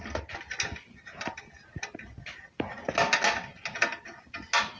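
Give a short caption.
Irregular clicks, scrapes and rattles from a plastic consumer-unit enclosure and its fittings being handled and fitted, with a few sharp, louder clicks standing out.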